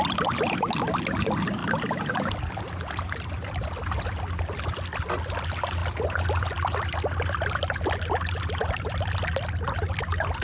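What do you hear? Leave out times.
Water splashing and trickling without a break, like water being poured or churned at the surface, over a steady low hum.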